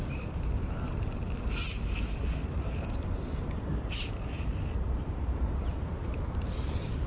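A spinning reel being cranked while a hooked fish is played, its gears giving a fine high ticking whir, with a low wind rumble on the microphone. Two short brighter bursts come about one and a half and three and a half seconds in.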